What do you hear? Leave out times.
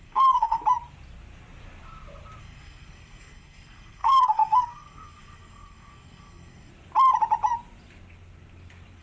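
Zebra dove (perkutut) cooing.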